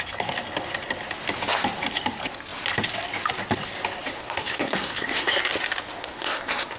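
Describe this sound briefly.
Light clicks and knocks of cups and a stirring stick being handled.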